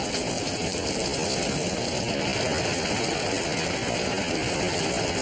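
Steady low rumble of a truck engine idling, heard from inside the cab.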